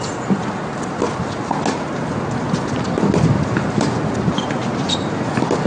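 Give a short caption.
Tennis balls being struck by rackets and bouncing on a hard court.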